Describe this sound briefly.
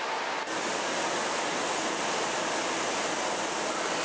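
Metro train in an underground station: steady rumble and hiss.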